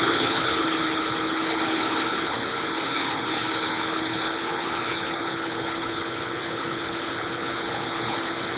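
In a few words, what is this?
table saw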